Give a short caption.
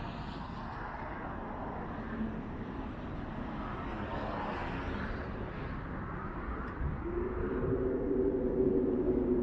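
Cars passing on a nearby road: two swells of tyre and engine noise that rise and fade.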